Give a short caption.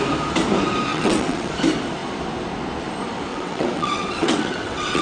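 Class 150 Sprinter diesel multiple unit slowing into the platform: its wheels click over the rail joints.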